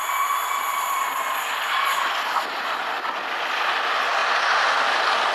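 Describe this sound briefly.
LNER A1 Peppercorn Pacific steam locomotive 60163 Tornado approaching at speed with its train, a rushing noise of exhaust and wheels on rail that swells as it draws near.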